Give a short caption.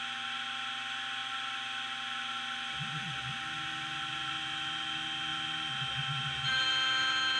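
Small CNC mill facing an aluminum block with a 1/4-inch end mill.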